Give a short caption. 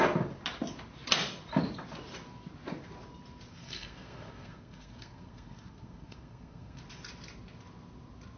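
Metal hose couplings and fittings of a hose inflation kit clinking and knocking as the kit is handled, taken apart and set down on a wooden table.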